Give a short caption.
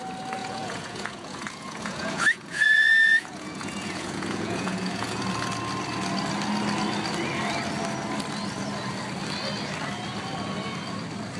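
Race car engines running as the cars circle a dirt oval.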